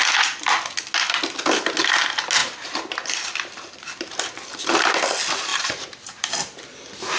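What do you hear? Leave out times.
Crinkling and scraping of a thin cut-down plastic bottle pot as an orchid's roots are worked into it by hand.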